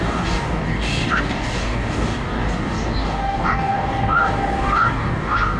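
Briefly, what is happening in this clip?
Crows cawing: a couple of scattered calls.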